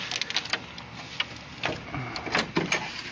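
Handling noise from a hand-held phone on the move: irregular light clicks and rustles, with one sharp click nearly two and a half seconds in.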